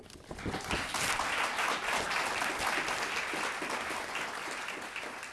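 A sheet of paper being torn up at the start, then audience applause that builds about half a second in and fades away near the end.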